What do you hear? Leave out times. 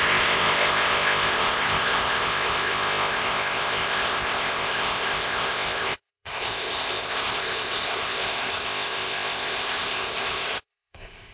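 Engine of a truck-mounted mobile water pump running steadily, pumping floodwater out through a long discharge hose.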